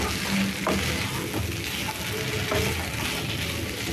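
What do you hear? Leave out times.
Fried rice sizzling in a frying pan while a spatula stirs and tosses it, with a steady hiss and irregular scrapes and taps of the spatula against the pan.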